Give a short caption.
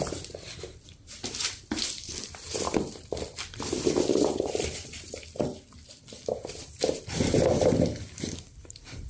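Potatoes being handled and set down on a hard surface.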